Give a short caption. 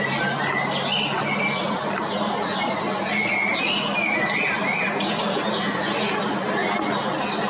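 Dawn chorus: several songbirds singing at once, a dense overlap of short chirps and trills, over a faint steady low hum.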